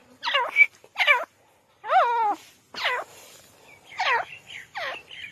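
White grey francolin (desi teetar) calling: a run of about eight short, harsh calls, each sweeping down in pitch, with one longer call about two seconds in that rises and then falls.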